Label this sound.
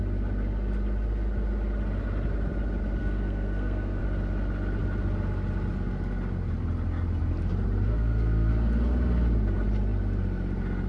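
car engine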